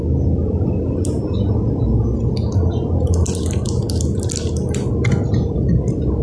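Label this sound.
food handling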